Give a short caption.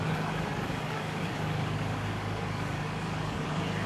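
Outdoor street ambience: a steady low hum under a haze of background noise, with faint voices of passers-by.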